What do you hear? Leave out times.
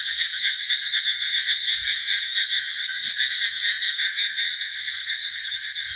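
Dense night chorus of frogs calling steadily, with a thin high steady trill above it.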